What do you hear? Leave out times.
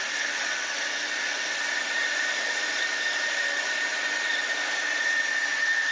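Industrial band saw machine running, a steady high whine over a hiss that goes on without a break.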